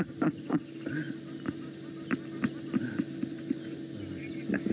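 A steady electrical-sounding hum with several short clicks and knocks scattered through it, the loudest three in the first second.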